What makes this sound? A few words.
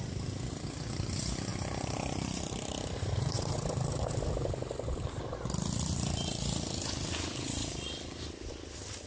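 combine harvester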